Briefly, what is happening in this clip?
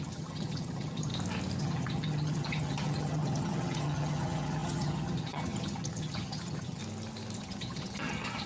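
Hot oil sizzling and crackling in a wok as filled spring-roll-wrapper mini martabak deep-fry.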